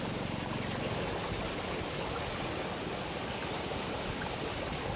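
Steady wind on the microphone: an even rushing noise with a low rumble, no distinct events.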